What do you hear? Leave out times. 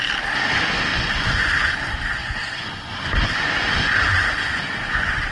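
Wind rushing over an action camera's microphone and snow scraping under a rider sliding down a groomed slope.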